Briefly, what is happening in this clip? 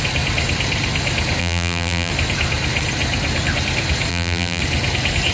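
A motor vehicle's engine idling with a steady low rumble, with a faint, fast, even pulsing higher up.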